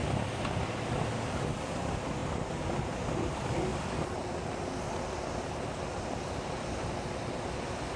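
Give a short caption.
Military bridge erection boat's diesel engines running as a steady low drone, easing a little in level late on.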